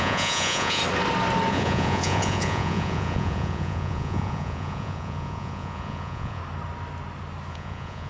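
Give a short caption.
A red Ferrovie Sud Est passenger train passes close by at a level crossing, its wheels clattering rapidly over the track.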